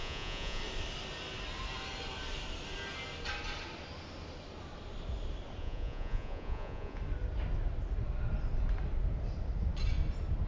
Manarola, vineyard path towards the city - view over the city
city ambience gliding over the hill.
Manarola, La Spezia, Italy, 5 September 2014, 14:12